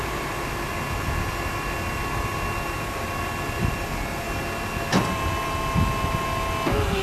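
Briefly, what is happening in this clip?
Electric motor of an ABM Orion 1000 electric personnel lift running with a steady whine.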